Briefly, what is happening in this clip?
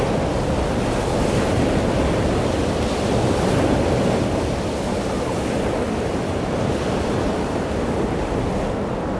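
Sea surf and wind.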